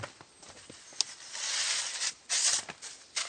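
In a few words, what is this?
footsteps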